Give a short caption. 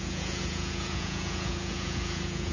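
Pressure washer running steadily on its small engine, with the hiss of its wand spraying water over a foam-covered car.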